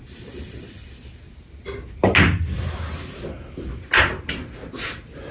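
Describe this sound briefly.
Pool shot: a sharp clack as the cue strikes the cue ball, which hits the object ball almost at once.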